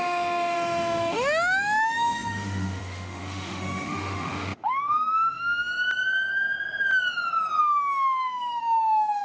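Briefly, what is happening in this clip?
Fire truck sirens wailing, the pitch sweeping up and sliding slowly down over and over, in several short clips joined by abrupt cuts.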